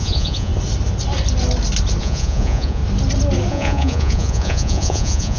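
A hand-held stone scrubbed against wet bare feet: a quick, uneven series of rough scraping strokes on the skin.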